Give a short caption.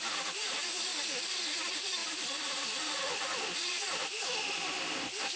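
Angle grinder with a chainsaw-chain carving wheel cutting into a pine log, stripping off bark and cutting down a knot. The motor's pitch sags as the wheel bites into the wood and rises briefly each time the load comes off, about half a dozen times.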